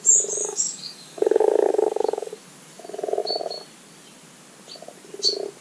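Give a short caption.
Common frogs (Rana temporaria) calling in chorus with their spring spawning call.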